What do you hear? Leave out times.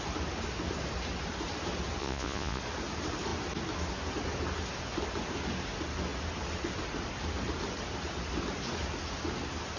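Steady rain falling, a constant hiss with a few faint drip ticks.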